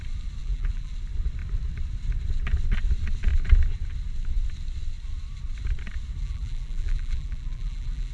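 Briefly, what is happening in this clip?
Wind rumbling on a bike-mounted camera's microphone while an electric mountain bike rides a rough trail, with the bike rattling and clicking over the ground throughout.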